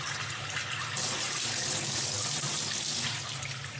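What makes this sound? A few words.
tap water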